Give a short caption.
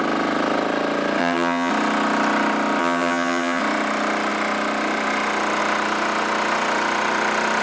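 Holder A12 tractor's air-cooled single-cylinder two-stroke Sachs 600 diesel running steadily under load while cultivating.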